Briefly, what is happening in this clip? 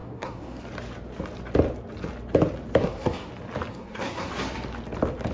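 Kitchen handling noises: irregular light knocks, taps and clatter, with a few sharper clicks, over a faint steady low hum.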